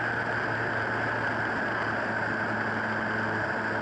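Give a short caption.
Onboard sound of an electric 1400 mm Airfield T-28 RC plane in flight: its brushless motor and propeller running with a steady high whine.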